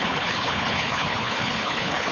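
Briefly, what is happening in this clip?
Handheld gas torch burning with a steady hiss as it preheats the aluminum seat-tube joint of a bike frame before welding.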